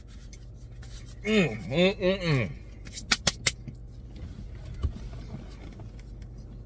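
Inside a car, a steady low hum, with a man's short wordless, muffled vocal sound about a second in. It is followed about three seconds in by four quick sharp clicks.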